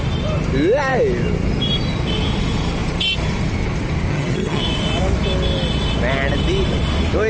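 Road traffic: a steady low rumble of vehicles, with horns tooting briefly several times.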